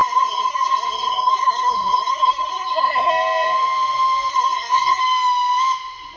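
Steam locomotive whistle blowing one long, steady, high blast that cuts off near the end. A second, lower whistle tone sounds briefly partway through.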